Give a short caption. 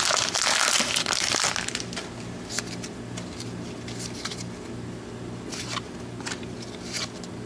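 A baseball card pack's shiny wrapper crinkling as it is torn open and crumpled by hand.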